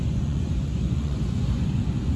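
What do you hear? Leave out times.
Wind buffeting the microphone: a loud, fluctuating low rumble.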